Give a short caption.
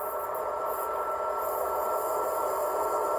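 CFR class 40 electric locomotive hauling an InterCity train approaching at speed, a steady hum and rail noise growing louder.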